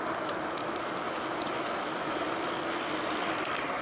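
Distant jet airliner's engines: a steady roar. A few faint ticks, and one sharp click a little before the end.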